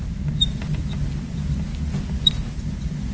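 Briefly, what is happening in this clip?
Marker writing on a lightboard: faint scratches and ticks.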